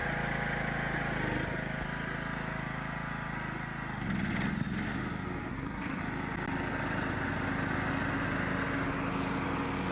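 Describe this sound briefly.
Small gasoline engines running steadily across short back-to-back clips.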